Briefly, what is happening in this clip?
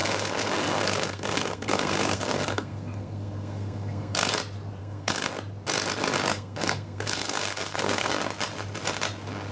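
Electric arc from a microwave-oven-transformer (MOT) setup crackling and sputtering as a welding stick is struck and drawn again and again.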